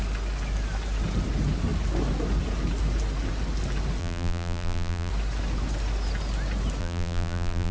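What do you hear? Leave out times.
Steady, even hiss of background noise with a constant low hum underneath; no speech.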